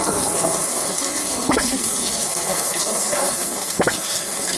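Kitchen tap running steadily into a stainless-steel sink as a pear is rinsed and rubbed by hand under the stream. Two short, sharp knocks stand out, one under two seconds in and one about four seconds in.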